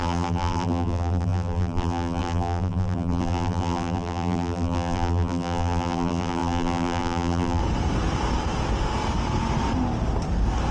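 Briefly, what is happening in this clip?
A dirt-track stock car's engine running hard at racing speed, heard from inside the roll-caged cockpit as a loud, steady rumble with road and wind noise.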